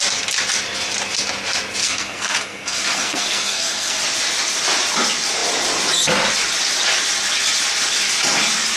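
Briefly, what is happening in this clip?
Parchment paper crinkling and rustling in irregular bursts as it is pressed into a baking tin.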